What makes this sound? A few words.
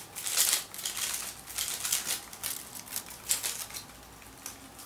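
bedding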